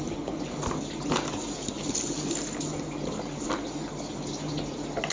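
Sheets of paper and a glossy brochure rustling as they are handled and shuffled, with a few short crinkles and a cluster of them near the end, over a low steady hum.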